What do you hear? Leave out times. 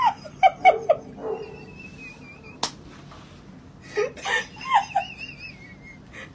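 A person laughing in short bursts.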